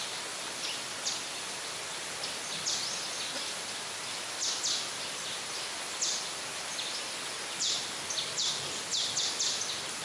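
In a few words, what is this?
chirping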